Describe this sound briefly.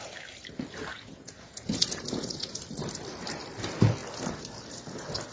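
Spring water trickling and splashing from a small spout into cupped hands, with scattered drips.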